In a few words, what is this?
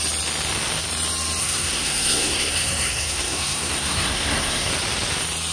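air sander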